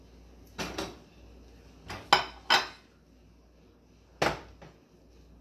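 Kitchenware being handled: several short, sharp clinks and knocks of bowls and utensils set down and moved.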